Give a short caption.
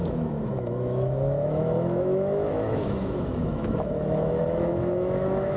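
A 2013 Subaru WRX STI's turbocharged 2.5-litre flat-four, breathing through a Milltek catback exhaust, heard from inside the cabin on the move. The engine pitch rises and falls several times through gear changes.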